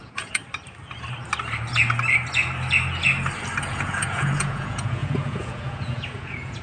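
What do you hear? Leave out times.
Small birds chirping in short repeated calls.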